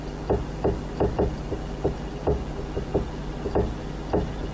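Voice-coil actuator of an Axon GenePix 4000B microarray scanner's scan stage, driven back and forth blindly by a function-generator sine wave and knocking against its end stops: a string of light knocks, about two a second, uneven in spacing and strength.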